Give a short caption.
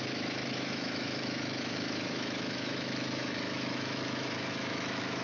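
Outrigger boat's inboard engine running steadily at cruising speed, its low drone unchanging, over a constant hiss of wind and water rushing past the hull.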